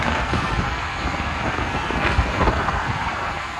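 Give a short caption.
DSB passenger train (Litra ABs control car and Litra B coaches) running through the station: a steady rumble and rush of wheels on rails with a few knocks.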